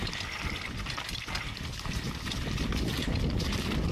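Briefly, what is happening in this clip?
Downhill mountain bike descending a rocky trail at speed: a continuous rattling clatter of tyres, frame and drivetrain over loose stones, with a steady low rumble underneath.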